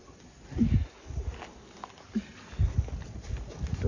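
Low, muffled thumps and rustling, handling noise from gloved hands rubbing and knocking near the recording phone, in two bursts about two seconds apart.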